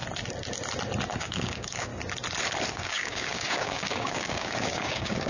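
Foil trading-card pack wrapper being crinkled and torn open by hand, a dense run of crackling.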